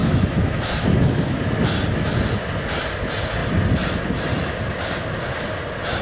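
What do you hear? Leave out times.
A train of a steam locomotive, a DE10 diesel locomotive and passenger coaches passing slowly.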